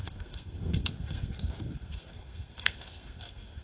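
Fresh coconut palm leaflets rustling and crackling as they are pulled and tucked through a hand-woven panel, with sharp crackles about a second in and again near the three-second mark, over a low rumble.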